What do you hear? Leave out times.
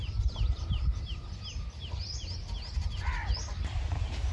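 Birds calling.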